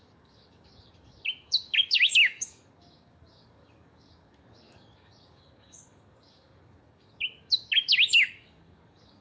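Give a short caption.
Caged picahueso (pepitero gris, greyish saltator) singing in full voice.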